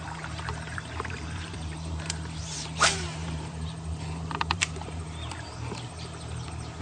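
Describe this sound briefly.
Steady low hum of the bass boat's electric trolling motor, with a few sharp swishes and clicks from the angler's rod and reel.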